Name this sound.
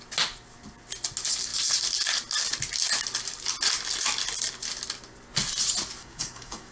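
card pack wrapper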